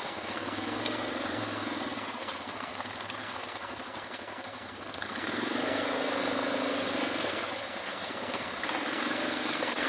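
Suzuki DR650 single-cylinder engine running on the move over a steady hiss. It pulls harder and rises in pitch about five seconds in, then again near the end.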